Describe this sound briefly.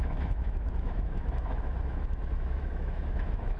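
A vehicle's engine and tyres make a steady low rumble while driving on a rough, broken road, heard from a camera on the bonnet. Short knocks and rattles come from bumps.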